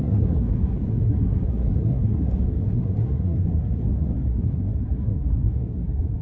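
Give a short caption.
Airbus A321-200 landing roll heard from the cabin.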